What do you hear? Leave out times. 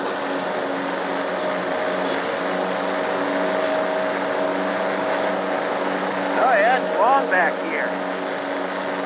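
Lawn mower engine running steadily at an even speed while mowing grass.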